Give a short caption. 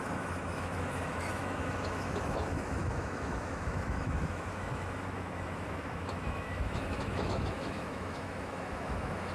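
Hyundai crawler excavator's diesel engine running steadily under load.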